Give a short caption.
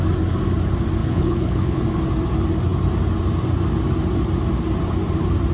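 Metrolink commuter train running, heard from on board.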